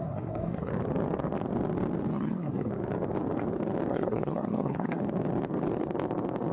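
Rocket engines of Space Shuttle Atlantis firing during ascent: a steady, rumbling rush of noise without pauses.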